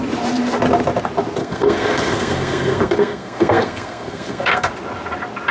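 Handling noise from a trading card and the camera being moved about close to the microphone: scattered clicks, knocks and rustles, the sharpest knock about two seconds in.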